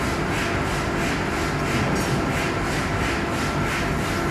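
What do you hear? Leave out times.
Loud, steady roar of a glassworks furnace with a steady hum in it, broken by a few sharp knocks.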